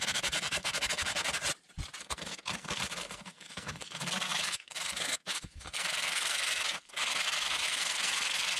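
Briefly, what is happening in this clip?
A yellow sanding pad is rubbed by hand over the rusty, pitted metal canister of a hand-crank ice cream maker, stroke after stroke, as surface rust is taken off. The rubbing runs in long stretches broken by short pauses.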